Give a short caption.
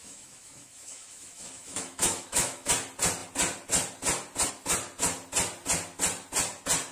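Wet hair being shaken out and beaten dry with the head bent over.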